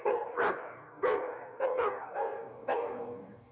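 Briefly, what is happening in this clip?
A dog whining with a wavering pitch.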